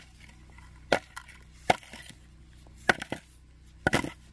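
Freshly dug potatoes tossed one by one into a plastic bowl, each landing with a sharp knock, about five drops roughly a second apart, with two or three quick knocks together near the end.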